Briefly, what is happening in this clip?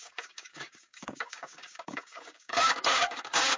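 A thin 1/16-inch aluminum side-rail strip being handled and pressed into place against an aluminum boat hull, giving irregular scraping and rubbing of metal on metal.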